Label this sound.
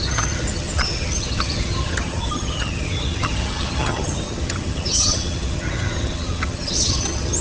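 bird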